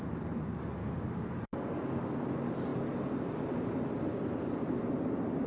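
Steady cabin noise of an Airbus A320 in flight: an even rush of airflow and engine hum. It cuts out for an instant about one and a half seconds in, then carries on slightly fuller.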